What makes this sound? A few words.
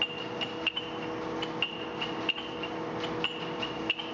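lathe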